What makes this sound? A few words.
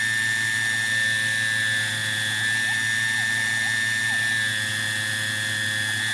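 milling spindle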